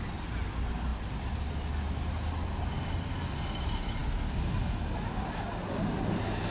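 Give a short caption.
Road traffic on a busy city avenue, a steady low engine rumble under tyre noise.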